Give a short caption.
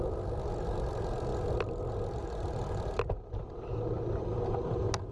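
Steady wind rush over a handlebar-mounted camera on a moving road bicycle, mixed with tyre and passing-traffic noise.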